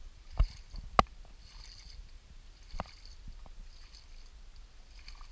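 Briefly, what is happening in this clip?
A booted foot wading and sloshing through a shallow muddy puddle.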